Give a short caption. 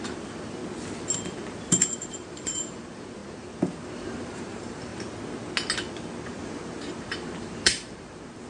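Small metal alternator parts and screws clinking and tapping on a workbench as they are handled.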